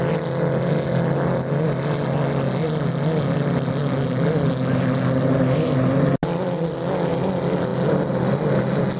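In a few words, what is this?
race boat engine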